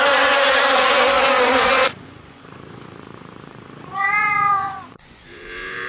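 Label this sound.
cat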